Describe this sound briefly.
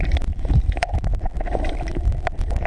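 Muffled underwater sound from a camera held under the water: a loud, dull low rush of moving water with many small clicks and crackles.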